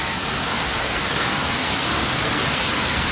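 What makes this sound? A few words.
wind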